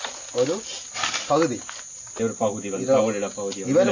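A man's voice speaking in short phrases over a steady, high-pitched insect drone.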